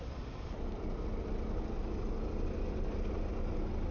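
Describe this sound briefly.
Outdoor parking-lot ambience.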